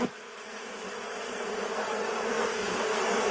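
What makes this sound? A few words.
honey bees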